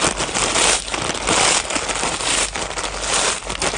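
Potato chip bag crinkling and rustling in irregular bursts as it is handled, just before the chips inside are crushed into crumbs.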